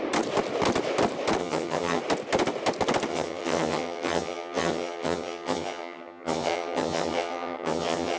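Rifle gunfire on an open range: rapid, irregular shots from more than one rifle, crowding together in the first half and thinning to about one or two a second later, each shot ringing out with an echo.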